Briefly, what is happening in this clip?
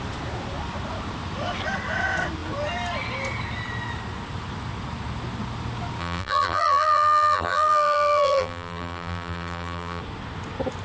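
A rooster crowing loudly close by.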